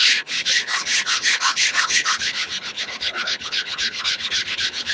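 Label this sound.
hand sanding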